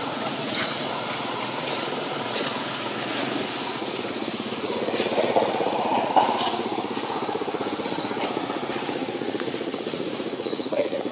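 A motor vehicle's engine running steadily at low revs, swelling a little about halfway through, with a steady insect hiss and four short bird chirps spread across it.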